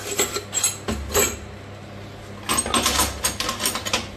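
Metal rotary-hammer drill bits clinking and clicking as they are picked up and handled: a few separate clicks in the first second and a half, then a quick cluster of clicks about three seconds in.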